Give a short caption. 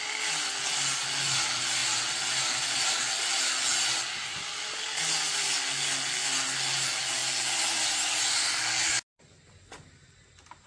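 Electric angle grinder with an abrasive disc grinding wood, its motor whine dipping and rising in pitch as it is pressed into the work.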